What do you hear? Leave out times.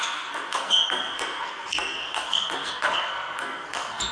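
Table tennis rally.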